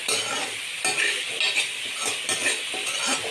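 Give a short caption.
Cauliflower and egg sizzling as they fry in a metal pan, with a spatula scraping and knocking against the pan at irregular intervals as the mixture is stirred.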